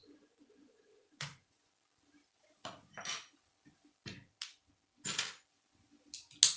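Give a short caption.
K'nex plastic rods and connectors clicking and clacking as they are handled, snapped together and set down on a wooden table: irregular sharp clicks, with a few longer rattles of loose pieces.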